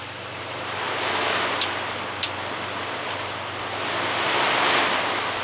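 Galaxy box fan running: a rushing of air that swells, eases and swells again as its speed is switched, with two sharp clicks from the replacement switch about two seconds in. The new switch gives only two speeds, high and low.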